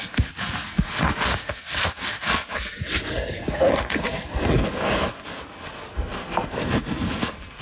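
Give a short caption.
Handling noise on a phone's microphone: irregular rubbing against fabric and dull knocks as the phone is moved about and covered, with a few heavier bumps.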